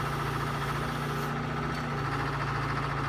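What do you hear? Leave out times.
Hy-Hoe tracked excavator's diesel engine running steadily.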